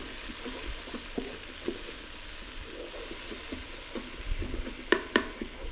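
Butter sizzling and foaming in a hot pot on high sauté, with a wooden spoon stirring and scraping the bottom to loosen the meat drippings. There are two sharper knocks of the spoon a little over four and a half seconds in.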